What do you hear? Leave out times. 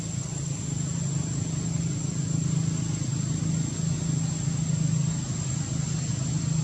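A steady low engine-like hum with a constant high-pitched whine over it, even in level throughout.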